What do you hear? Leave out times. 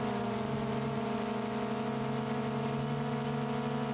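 DJI Phantom 2 quadcopter's four electric motors and propellers humming steadily, picked up by the GoPro camera mounted on the drone. The drone hum holds an even pitch.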